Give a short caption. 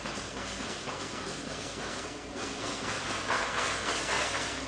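Compressed-air plant running, with a Kaeser CSD 102 rotary screw compressor.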